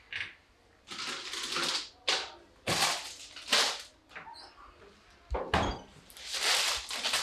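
Kitchen handling sounds: a string of short rustles, clatters and knocks as food is taken from a fridge and a plastic-wrapped package is handled at the counter.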